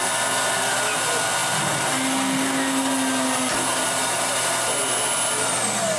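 Emco PC Mill 30 CNC mill's spindle motor running steadily with a high whine, its angled engraving bit cutting into copper-clad PCB. Near the end the whine falls in pitch and the sound eases a little.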